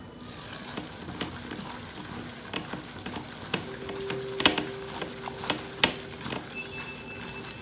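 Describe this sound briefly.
Plastic-gloved hand squelching and mixing chicken pieces in wet batter in a glass bowl, with several sharp clicks.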